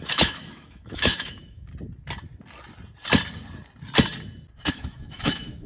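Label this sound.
tire bar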